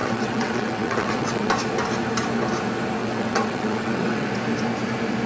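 A metal baking sheet knocks and scrapes as baked sliced almonds are slid off it onto a steel counter, giving a few sharp clicks and taps in the middle. A steady ventilation hum runs underneath.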